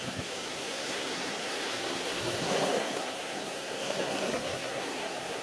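Sea surf washing on the shore, swelling to a peak about halfway through and easing off, with wind behind it.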